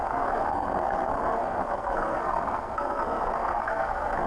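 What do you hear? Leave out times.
Water running steadily in a sewer tunnel, a constant rush with scattered small drips.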